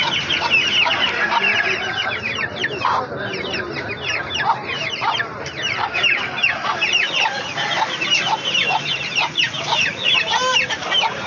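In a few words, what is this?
chickens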